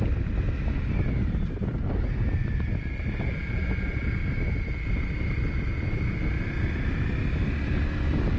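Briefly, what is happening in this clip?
Motorcycle riding at road speed: heavy wind buffeting on the microphone over the running engine, with a high whine that dips in pitch and comes back.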